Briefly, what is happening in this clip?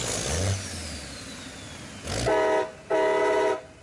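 Diesel truck engine at full power hauling a weight-transfer pulling sled, a loud steady run with a high whine that rises as the pull starts.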